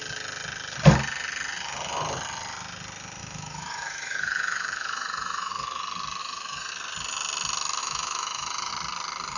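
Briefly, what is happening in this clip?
Electric starter motor spinning a small homemade brass-and-copper piston engine with no combustion: steady mechanical whirring and clatter from the moving parts.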